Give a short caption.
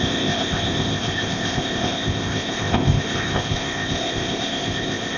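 Pégas ZPE-SRP14CE fine-cut bandsaw running steadily with a whine carrying several high steady tones, its narrow blade cutting a small wooden rabbit blank.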